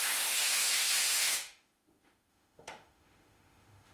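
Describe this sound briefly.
Compressed-air blow gun hissing in two blasts, blowing packaging dust off new crankshaft main bearing shells.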